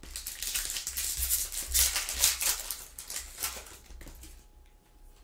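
Foil trading-card pack wrapper crinkling and tearing open, a dense rustle that dies away about four seconds in.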